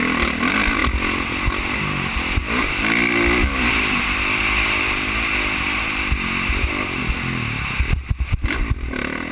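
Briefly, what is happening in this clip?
Dirt bike engine revving up and falling back in repeated cycles as it is ridden hard around a motocross track, with wind rumbling over a helmet-mounted camera's microphone.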